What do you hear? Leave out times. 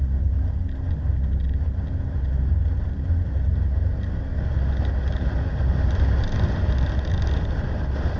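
Wind rumbling over the microphone of a camera riding on a bicycle going quickly downhill, mixed with road noise. It is a steady low rumble.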